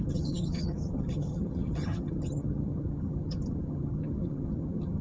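A thick milkshake being sucked through a straw, with a few faint short slurps and sips, over a steady low hum inside a car.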